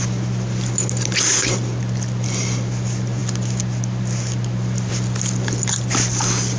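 Dog mouthing and nipping at a hand in play: a cluster of clicks and a short noisy burst about a second in, and more clicks and rustles near the end, over a steady low hum.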